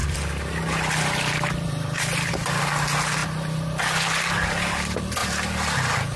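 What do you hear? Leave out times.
Engine running steadily.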